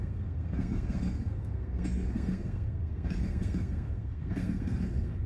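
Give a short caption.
Norfolk Southern diesel freight train passing close by.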